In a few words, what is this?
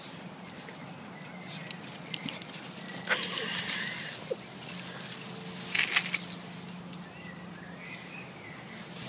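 puppy in sand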